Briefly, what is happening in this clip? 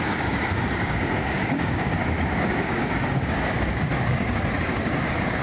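Fast-flowing muddy floodwater rushing past in a loud, steady wash of noise.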